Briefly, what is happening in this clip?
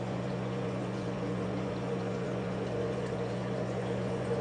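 Steady low hum of a saltwater reef aquarium's pump, with water pouring and trickling through the tank and its sump.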